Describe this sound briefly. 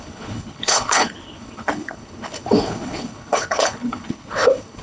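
Unglazed terracotta cups knocking and clinking against a stainless steel bowl and plate as a cup is dipped into thick white paste.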